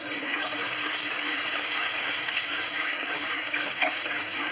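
Sliced onions and cumin seeds sizzling steadily in hot mustard oil in a pressure cooker, with a few light scrapes of the stirring spoon near the end.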